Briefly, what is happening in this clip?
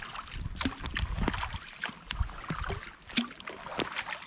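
Kayak paddle strokes through calm water, with water splashing and dripping off the blades and small clicks and knocks.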